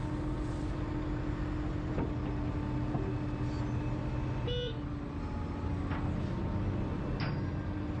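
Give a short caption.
Liebherr R976 crawler excavator's diesel engine and hydraulics running with a steady hum, as the bucket empties soil into a tipper truck and swings back.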